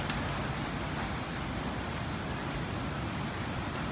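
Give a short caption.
Cats chewing raw chicken from metal plates.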